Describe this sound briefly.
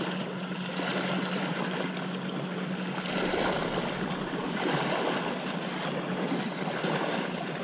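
Outdoor wind and water noise, a steady rushing with a few sharp clicks.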